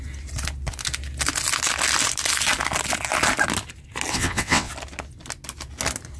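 Foil wrapper of an Upper Deck hockey card pack being torn open and crinkled, loudest about one and a half to two and a half seconds in, then a few shorter crinkles as it is pulled off the cards.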